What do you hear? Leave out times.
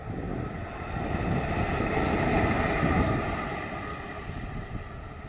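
Škoda 181 electric locomotive running light past at speed.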